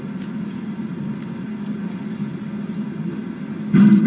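Steady low rumbling background noise with no clear pitch or rhythm, in a pause between spoken phrases.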